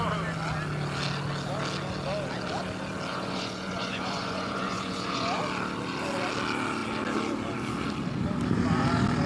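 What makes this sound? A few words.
aircraft engine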